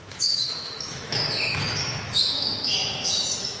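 Basketball players' sneakers squeaking on a hardwood gym floor: several short, high squeaks, over the low thuds of a basketball bouncing.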